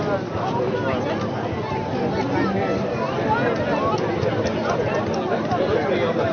tolpuddle festival, pva mediaLab
soundscape, processions, field recording
Dorset, UK